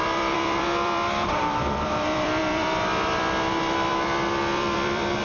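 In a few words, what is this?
race car engine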